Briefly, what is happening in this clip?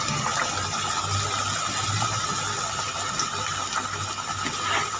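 Battered chicken lollipops deep-frying in hot oil in a kadhai.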